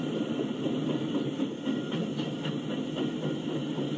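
Freight train of tank cars and covered hoppers rolling past: a steady rumble of steel wheels on rail, with a quick run of sharp clicks in the middle as wheels pass over the rails.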